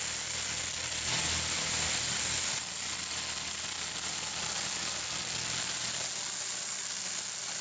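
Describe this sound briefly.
Tractor engine running steadily under load while a Bio Rotor BRF rotary weeder churns through grass and soil around fruit-tree trunks, with a steady high hiss over the low engine note.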